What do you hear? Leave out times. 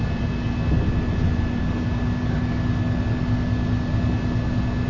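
City bus running along the road, heard from inside the passenger cabin: a steady drive noise with a thin, steady high whine.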